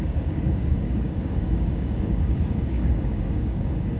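Airliner cabin noise on the descent to landing: a steady low rumble of engines and rushing air, with a faint steady high whine above it.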